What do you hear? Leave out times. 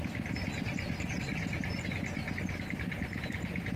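A small engine running steadily.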